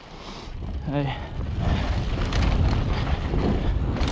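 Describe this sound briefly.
Mountain bike riding fast down a loose dirt trail, heard from a handlebar or helmet camera: dense rushing noise of wind on the microphone, tyres on gravel and the bike rattling over bumps.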